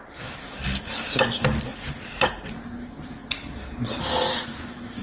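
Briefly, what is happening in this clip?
Handling noises close to the microphone: several sharp knocks and clicks of objects being moved and set down.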